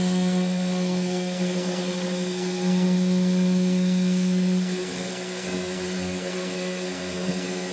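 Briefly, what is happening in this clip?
A 3018 desktop CNC router's spindle and end mill cutting aluminium: a steady pitched cutting tone with overtones over a hiss.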